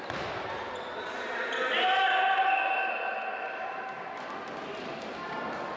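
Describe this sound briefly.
A football being kicked and bouncing on a wooden sports-hall floor, the knocks echoing through the large hall, amid children's voices calling out during play.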